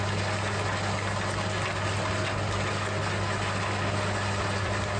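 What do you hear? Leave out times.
Electric meat grinder running steadily as raw fish pieces are fed into it and minced.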